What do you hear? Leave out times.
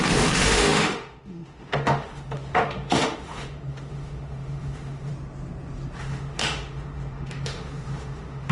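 Cordless impact driver hammering in bursts as it backs out a snowmobile's rear skid mounting bolts.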